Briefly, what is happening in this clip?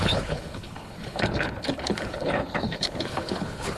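Irregular clicks, knocks and rustling as gear is handled in a plastic fishing kayak.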